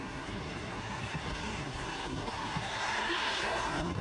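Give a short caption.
Boeing 737-800's twin CFM56 turbofan engines running steadily on the runway: a loud, even jet roar and hiss.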